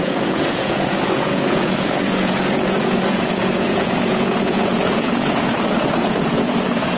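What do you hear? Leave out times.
Mil Mi-26 heavy-lift helicopter's turbines and rotor running loud and steady as it lifts off close by.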